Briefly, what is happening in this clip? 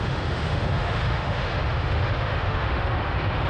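Boeing 777X's twin GE9X turbofan engines at high thrust as the jet rolls down the runway for takeoff: a loud, steady rushing roar.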